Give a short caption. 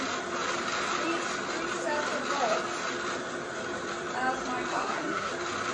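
Brother Rover fibre-processing machine running steadily with alpaca fibre feeding through: an even mechanical hum with several held tones.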